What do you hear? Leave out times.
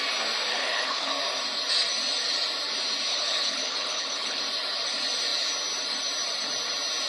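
Hydraulic pump of a 1:14.5 scale Metalhobi Hidromek H4 500 RC excavator running steadily with a machine-like whirr as the boom and demolition crusher head move.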